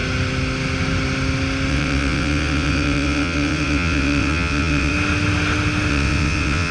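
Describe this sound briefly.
Motorcycle engine running while riding, with a steady rush of wind and road noise.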